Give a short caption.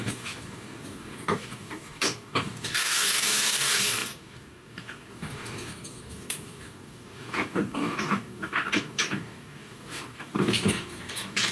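Cordless power ratchet spinning a 17 mm bolt through a swivel in four runs.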